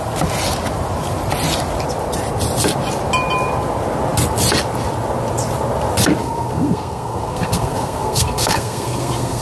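Kitchen knife slicing bell peppers and onions on a wooden cutting board: scattered sharp knocks of the blade meeting the board, irregularly spaced at about one a second, with a quick double knock near the end.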